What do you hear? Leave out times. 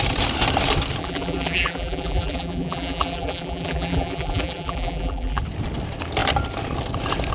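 Mountain bike ridden fast down a rough dirt trail: a steady rush of wind on the camera's microphone and tyre rumble, with frequent rattles and knocks from the bike over bumps.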